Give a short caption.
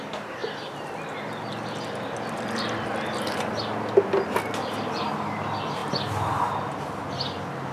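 Small birds chirping, short calls scattered throughout.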